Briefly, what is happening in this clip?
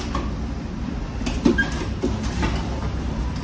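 Cardboard box and packing tape being handled and worked open: scattered scrapes, rustles and sharp clicks.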